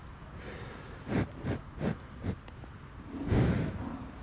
Court-St.-Étienne, Belgique - The cows
We are in a quiet rural farm. Cows are hungry as always. Seeing the farmer, they are asking for food. Many thanks to Didier Ryckbosh, the farmer, to welcome me here.